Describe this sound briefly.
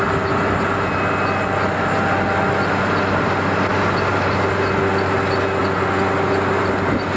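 Self-propelled sugar beet harvester running while lifting beet, a steady loud machine drone with a held whining tone.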